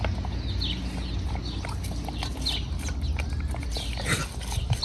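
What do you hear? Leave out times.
Pit bull eating boiled ground beef from a stainless steel bowl: chewing and lapping, with irregular clicks as its muzzle and the food knock against the metal bowl.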